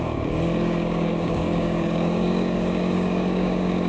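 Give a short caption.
Small motorbike engine running under way.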